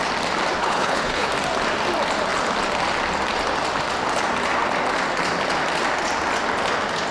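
Ringside audience applauding steadily, many hands clapping at once.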